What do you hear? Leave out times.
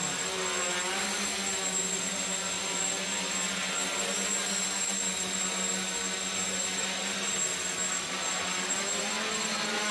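3D-printed quadcopter's electric motors and propellers buzzing as it hovers and drifts.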